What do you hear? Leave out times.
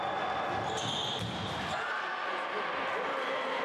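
A handball bouncing on a hardwood sports-hall floor during play, with players' and spectators' voices and shouts throughout, in the echo of a large hall.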